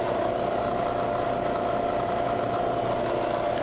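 Bridgeport Series I vertical mill's 2 HP spindle motor and drive running steadily, the spindle turning forward in the low range at about 120 rpm: a steady hum with a mid-pitched whine.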